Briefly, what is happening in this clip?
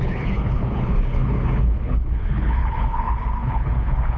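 Cars drifting, heard from inside a following car.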